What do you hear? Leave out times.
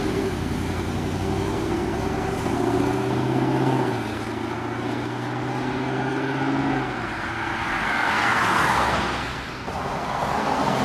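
Supercharged V8 of a Jaguar F-Pace SVR prototype accelerating.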